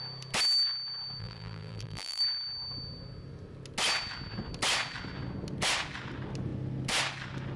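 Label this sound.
rifle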